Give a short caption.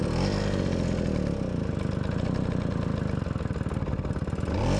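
Tomos A3 moped's small two-stroke engine running on the road.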